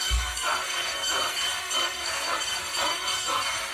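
A man panting hard, quick noisy breaths about three a second, out of breath after screaming. A brief low thud comes just after the start.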